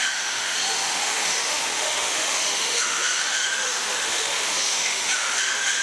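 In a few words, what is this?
aviary ambience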